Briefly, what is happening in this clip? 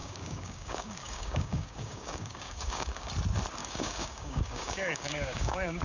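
Footsteps and rustling through dry grass: many irregular short crackles and brushes, with quiet, indistinct voices now and then.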